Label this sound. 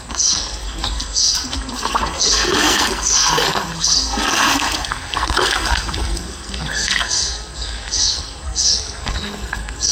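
bird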